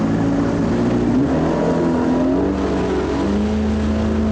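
Bass boat's outboard motor running under way, its pitch shifting up and down, with wind and water noise.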